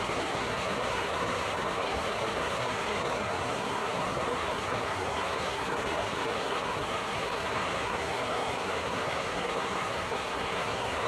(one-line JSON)
{"title": "Stadtgarten, Essen, Deutschland - essen, stadtgarten, lake fountain", "date": "2014-04-14 18:30:00", "description": "Im Stadtgarten an einem kleinen Teich. Der Klang der Wasserfontäne.\nIm Hintergrund ein singender Obdachloser. Ein Wasservogel chirpt in kurzen Impulsen.\nIn the city garden at a small lake. The sound of the fountain. In the background a homeless singing.\nProjekt - Stadtklang//: Hörorte - topographic field recordings and social ambiences", "latitude": "51.44", "longitude": "7.01", "altitude": "104", "timezone": "Europe/Berlin"}